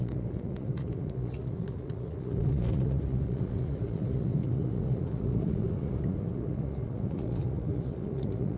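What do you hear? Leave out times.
Cabin noise of a moving Suzuki car.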